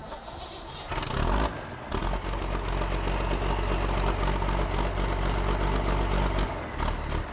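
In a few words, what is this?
tractor engine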